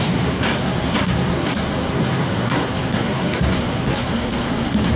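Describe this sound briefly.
Scattered light clicks and taps as fingers flick and handle a wooden fidget spinner.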